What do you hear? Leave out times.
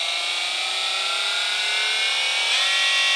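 72 V 3000 W brushless DC motor spinning up with no load in its controller's low-speed setting. Its whine climbs steadily in pitch.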